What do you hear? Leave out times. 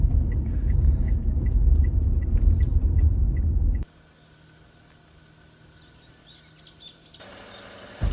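Steady low road rumble inside a moving car.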